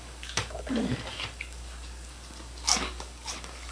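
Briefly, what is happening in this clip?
Close-up crunching and chewing of crispy breaded fried onion rings.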